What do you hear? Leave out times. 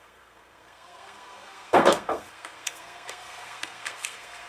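Leafy cut branches being handled and rustled.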